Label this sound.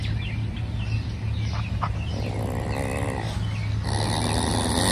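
opossum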